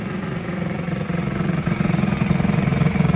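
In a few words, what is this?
motorcycle engine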